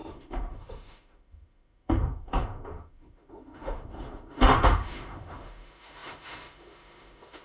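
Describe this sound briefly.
Panel radiator being lifted and hooked onto metal wall brackets: a series of clunks and knocks.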